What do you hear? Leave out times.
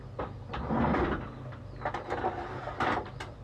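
Kitchen clatter.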